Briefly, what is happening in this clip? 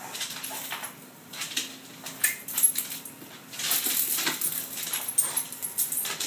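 A dog scrabbling and pouncing on a hardwood floor as it plays with an insect: claws clicking and tapping on the boards, with soft whimpering.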